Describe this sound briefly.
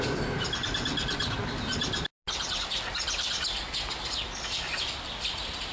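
Owl chicks in a nest box giving many short, high-pitched chirping calls while an adult owl feeds them: begging calls for food.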